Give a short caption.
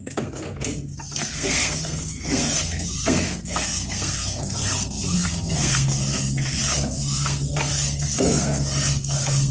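Fingers rubbing and scraping on the piston crown and cylinder bore of an engine block with the head removed, an irregular scuffing of skin on metal.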